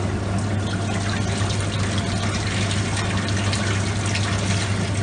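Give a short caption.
Kitchen tap running into a stainless steel sink, the water splashing over a lobster being rinsed under it, over a steady low hum. A few brief knocks stand out.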